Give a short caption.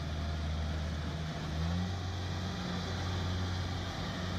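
Tracked rice combine harvester's diesel engine running steadily as the machine drives along.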